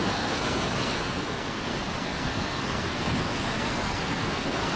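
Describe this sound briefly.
Whitewater rapids rushing loud and steady around a small inflatable cataraft as it runs down through them, with wind noise on the microphone.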